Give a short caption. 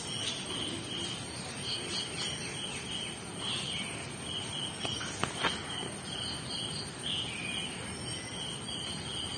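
Crickets chirping in a steady pulsed trill over a constant high-pitched whine, with a few faint clicks.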